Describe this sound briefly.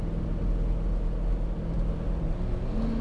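Steady engine and road noise inside a moving car's cabin, the engine note shifting in pitch several times as the car changes speed.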